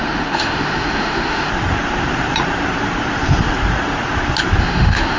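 A spoon stirring flour and hot melted ghee in a mixing bowl, giving a few sharp, scattered clicks against the bowl and soft low thuds, over a steady background hiss.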